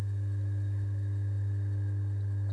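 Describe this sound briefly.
Steady, loud low hum of a running machine with a few fainter higher tones, unchanging throughout, picked up underwater in a fish pond.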